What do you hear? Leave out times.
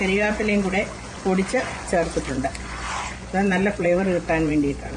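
A woman speaking in short phrases, with a spoon stirring ground-beef keema simmering in a sauce in a nonstick pan between them, and a few light clicks of the spoon against the pan.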